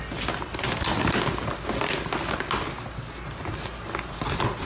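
A puppy's claws clicking and tapping on a hardwood floor in a loose, irregular run of light clicks as the excited dog shifts about.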